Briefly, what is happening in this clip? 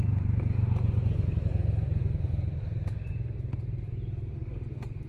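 A small engine running close by.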